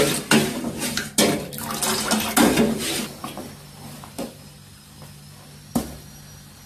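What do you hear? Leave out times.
A ladle stirring a thin corn pudding mixture in a stainless steel pot, with liquid sloshing and rapid scraping and knocks against the pot.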